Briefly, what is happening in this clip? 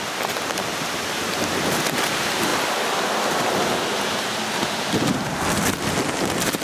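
Steady rain with wind rumbling on the microphone.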